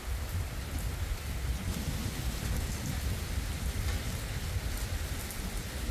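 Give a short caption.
Steady rain falling on a road and fields during a thunderstorm, with scattered drop ticks and a constant low rumble underneath.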